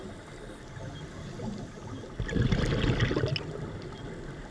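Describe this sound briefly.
Scuba diver breathing through a regulator underwater.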